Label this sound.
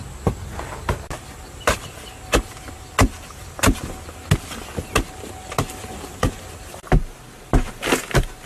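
digging tool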